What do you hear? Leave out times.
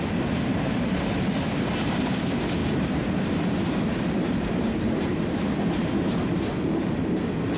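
Freight train of covered hopper cars rolling past at steady speed: a continuous rumble of steel wheels on rail, with two stretches of rapid clicking as the wheels cross rail joints.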